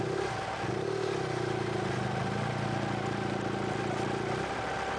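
Motorcycle engine pulling away from a standstill: the engine note picks up about a second in, holds steady under throttle, and eases off near the end.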